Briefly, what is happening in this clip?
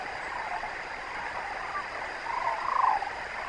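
A large flock of sandhill cranes calling: a steady chorus of rolling, rattling calls.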